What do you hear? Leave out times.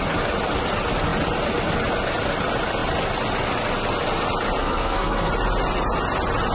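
Mercedes-Benz 3031 truck's diesel engine idling: a steady, even rumble with hiss.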